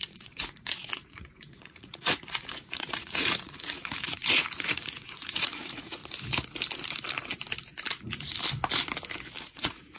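A trading card pack's cellophane wrapper being torn open and peeled back by hand: a run of irregular crackles and rips, with a few louder tears in the middle and near the end.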